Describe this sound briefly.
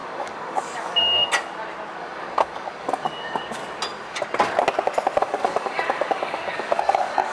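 Busy station hall with indistinct voices and clatter, and a few short high beeps from the turnstile fare readers.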